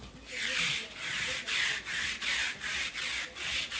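Sticky lint roller rolled back and forth over a tablecloth: about ten quick, even rasping strokes, starting about half a second in.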